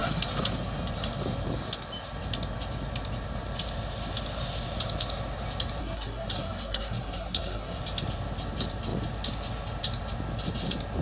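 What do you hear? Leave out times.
Two diesel switcher locomotives running as they move slowly along the track with tank cars in tow: a steady engine drone with several held tones, and light ticking over it.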